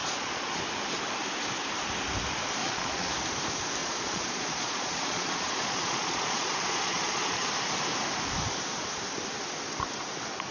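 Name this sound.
waterfall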